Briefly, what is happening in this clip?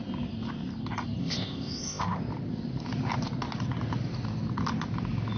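Hard plastic toy car body parts handled and pressed together: irregular light clicks and knocks as the plastic snap-lock tabs are pushed into place.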